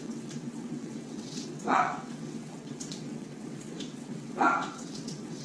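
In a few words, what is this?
dog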